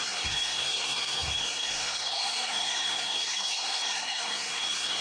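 Hot-air dryer brush running steadily while drying hair: a loud rush of air with a steady high motor whine.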